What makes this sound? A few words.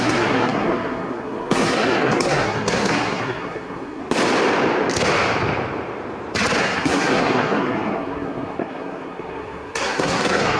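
fireworks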